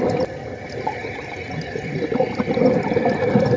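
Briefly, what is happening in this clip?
Scuba diver breathing through a regulator underwater.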